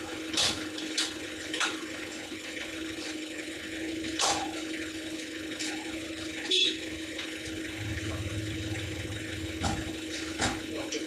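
Sharp metallic clicks and knocks, about seven, spaced a second or more apart, as a motorcycle's rear wheel is worked on at its hub and sprocket. The loudest, about six and a half seconds in, rings briefly. A steady hum runs underneath.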